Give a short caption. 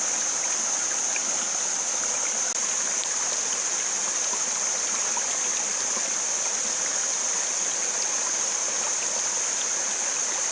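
Steady rush and trickle of a shallow rocky forest stream, with a constant high-pitched whine over it.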